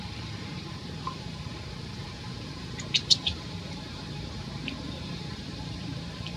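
A few brief high squeaks from a juvenile long-tailed macaque at play, about three seconds in, over a faint steady low rumble.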